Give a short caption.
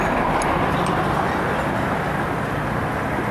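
Small scooter engine idling steadily.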